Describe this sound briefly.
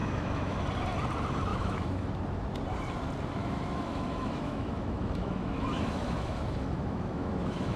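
Traxxas E-Revo electric RC monster truck running, its motor whine shifting in pitch under a steady rushing noise.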